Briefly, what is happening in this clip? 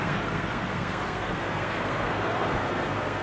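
Outdoor ambience.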